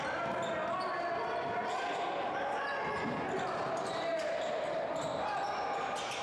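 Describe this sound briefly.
A basketball bouncing on a hardwood gym floor, with many players' and spectators' voices shouting and talking and a few sharp knocks, echoing in a large gymnasium.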